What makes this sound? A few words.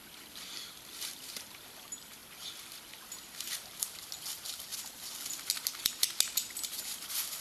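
creek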